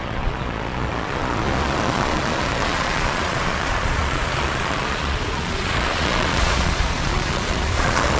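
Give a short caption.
Small waves breaking and washing up on the beach, the hiss of the surf swelling louder several times, with wind rumbling on the microphone.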